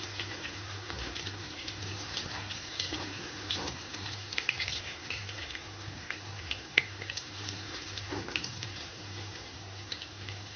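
Pişi dough deep-frying in plenty of hot oil in a frying pan: a steady sizzle with many scattered crackling pops.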